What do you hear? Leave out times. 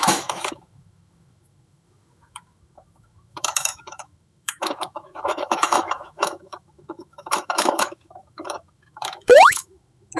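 Plastic clicks and clacks from fingers pressing the teeth of toy biting-animal dentist games and the jaws snapping shut, many separate sharp clicks with some rustling of handling.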